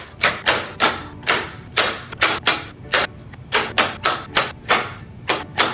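Long-bladed garden shears snipping through artificial flower stems again and again, a sharp click with each cut, roughly three a second.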